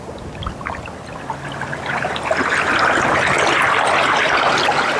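Water rushing and splashing from the wake and prop spray of a fishing kayak driven at speed by a Torqeedo Ultralight 1103AC electric outboard, swelling as the kayak passes close by and easing off near the end.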